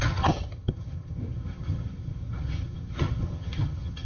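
Scattered knocks and thuds of household things being handled indoors, such as a cupboard door or drawer opening and closing: a few sharp knocks near the start and a heavier thud near the end.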